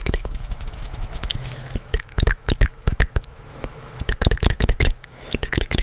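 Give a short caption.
Close-miked ASMR hand and mouth sounds.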